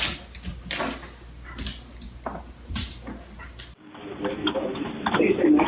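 A dog moving about on a tiled floor while dragging a towel: faint, scattered clicks and scuffs, a few a second. Near the end this gives way to a louder room with voices.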